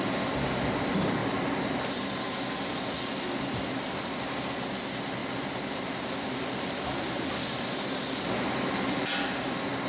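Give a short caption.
Mazak FH-580 horizontal machining center running through a pallet change.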